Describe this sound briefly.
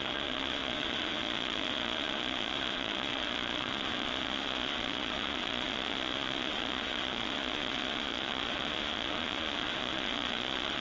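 Gyrocopter's engine and pusher propeller running steadily in flight, loud and unbroken, mixed with dense wind noise on the onboard microphone.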